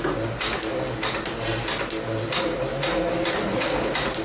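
Electric sewing machine stitching a straight seam at a slow, even pace: the needle mechanism ticks a few times a second over the steady hum of the motor.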